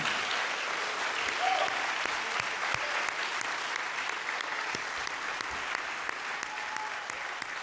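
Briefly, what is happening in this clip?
Audience applause.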